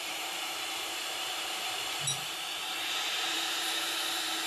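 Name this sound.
CNC mill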